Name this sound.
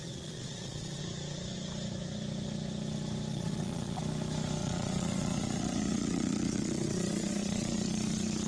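vehicle engine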